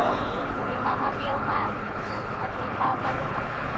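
Yamaha Sniper 155 VVA motorcycle engine running as it is ridden in traffic, mixed with steady wind and road noise on the rider's camera.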